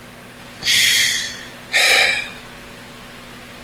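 A man's breathing: a soft breath about a second in, then a short breathy sigh just after.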